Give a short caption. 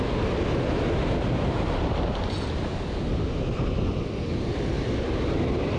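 Ocean surf breaking and washing up the beach in slow swells, under heavy wind buffeting on the microphone.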